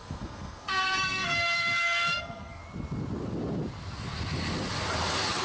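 X 72500 (X TER) diesel railcar sounding its two-tone horn, a lower note then a higher one, for about a second and a half. About three and a half seconds in, the railcar passes close by, its diesel engine and wheels growing into a loud rumble and hiss.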